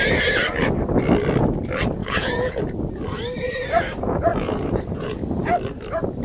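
Pig squealing in a string of short, harsh cries while dogs bite and hold it.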